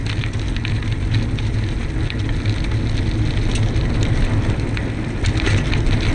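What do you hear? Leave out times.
Bike-mounted camera on a bicycle riding a rough country lane: a steady low rumble of wind and road noise, with constant small rattles and crackles as the camera shakes over the uneven tarmac.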